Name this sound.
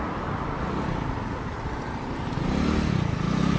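street traffic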